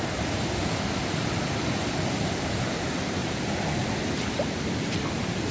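Shallow floodwater rushing steadily over the ground, an even watery roar.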